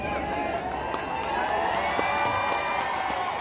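An audience of many voices talking and cheering at once. Near the end a single long, high, level call rises above the crowd.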